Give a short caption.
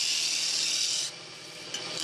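Wood lathe spinning a long wooden spindle while a hand-held turning tool cuts into it, throwing off shavings: a rough cutting noise that swells and drops away with each pass of the tool, over a steady motor hum.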